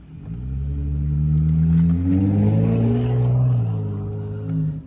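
A motor vehicle passing close by on the road. Its engine tone swells up over a couple of seconds, dips in pitch as it goes past, and drops away sharply near the end.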